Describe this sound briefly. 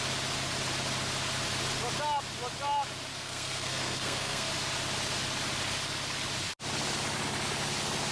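Steady rush of wind and water spray over the steady drone of the tow boat's motor as it pulls a water skier at speed.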